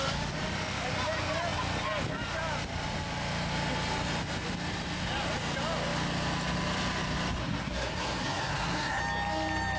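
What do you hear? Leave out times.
Riding lawnmower engine running continuously, its pitch wavering as the mower is driven, with indistinct voices of onlookers over it.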